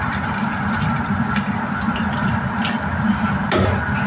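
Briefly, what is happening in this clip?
A spatula stirring vegetables and broth in a pot, with faint knocks and liquid sounds over a steady hum.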